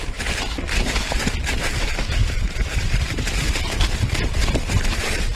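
Mountain bike descending a rocky, leaf-covered trail: tyres crunching over leaves and rocks, with frequent rattles and knocks from the bike and a steady low rumble of wind on the microphone.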